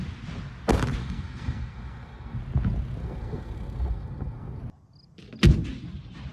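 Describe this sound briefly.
Daytime aerial fireworks canister shells bursting overhead: about a dozen sharp booms at irregular intervals, several in quick clusters, each trailing an echoing low rumble.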